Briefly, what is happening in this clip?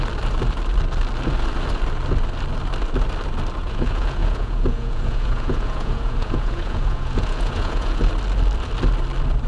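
Heavy rain falling hard on a car's roof and windshield, heard from inside the car, with a steady low rumble underneath.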